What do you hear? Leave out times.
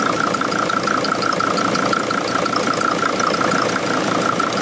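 Mercedes T1N Sprinter's five-cylinder common-rail diesel engine idling warm, a steady rapid clatter. Its cylinder 3 injector seal is leaking, the fault known as black death.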